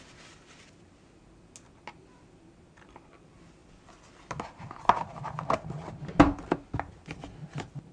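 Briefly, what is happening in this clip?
Intermittent kitchen handling sounds: knocks and clinks of a colander and dishes at the sink.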